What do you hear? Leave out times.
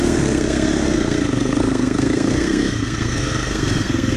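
Husqvarna FX 350 four-stroke single-cylinder dirt bike engine running under changing throttle, its pitch rising and falling again and again as the rider opens and closes the throttle. Occasional knocks and clatter come from the bike bouncing over rocks.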